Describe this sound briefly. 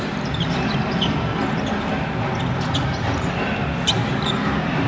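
Steady crowd noise in a basketball arena during live play.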